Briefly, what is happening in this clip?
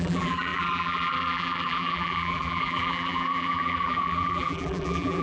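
A car's tires squealing in one long, steady, high-pitched screech as it spins in a parking lot.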